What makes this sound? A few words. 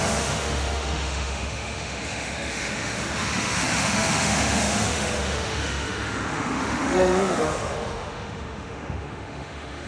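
bus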